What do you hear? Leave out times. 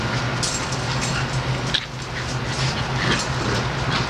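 Borador dog barking.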